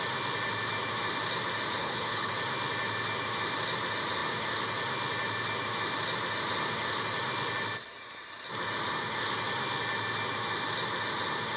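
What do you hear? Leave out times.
Steady jet-like roar of fire from the burning derailed tank cars.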